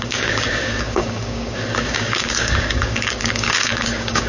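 Light crinkling and scattered small clicks of something being handled, one sharper tick about a second in, over a faint steady hum.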